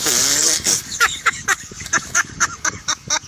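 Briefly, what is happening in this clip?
A dog splashing through shallow floodwater: one big splash.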